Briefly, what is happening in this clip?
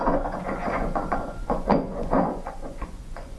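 Metal parts of a snowmobile chassis clanking and rattling in repeated short bursts as they are handled, some clanks ringing briefly.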